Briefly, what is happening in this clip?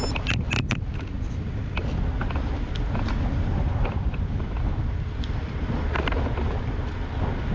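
Steady low wind rumble on a GoPro action camera's microphone while riding a mountain bike on a paved path, with tyre noise beneath it. There are a few sharp clicks and knocks.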